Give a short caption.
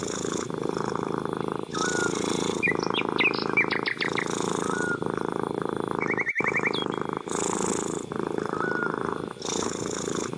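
Continuous cat purring.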